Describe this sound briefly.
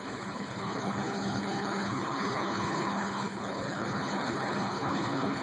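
Diesel engine of a Hitachi wheeled excavator running steadily while it works at a building under demolition, over a rushing noise.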